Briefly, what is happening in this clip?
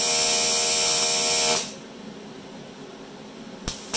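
AC TIG welding arc on aluminium tube and hull, a steady buzz.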